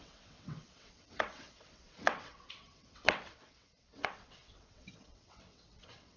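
Knife chopping a pickled cucumber on a wooden cutting board: four sharp knocks, about one a second.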